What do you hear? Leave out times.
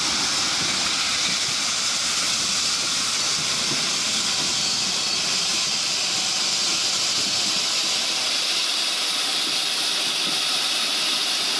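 Steam hissing steadily from GWR Modified Hall 4-6-0 No. 6960 Raveningham Hall as it stands.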